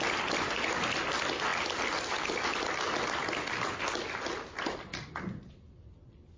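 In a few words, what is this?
applause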